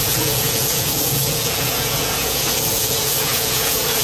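Running tap water giving a steady hiss while rice is rinsed.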